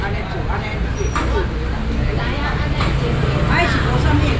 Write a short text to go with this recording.
In the square of the temple, Traffic sound, Chatting between the vendors and the people